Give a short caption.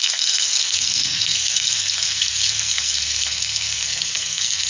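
Chopped onion and tomato sizzling in hot oil in a nonstick frying pan, with fine crackling all through.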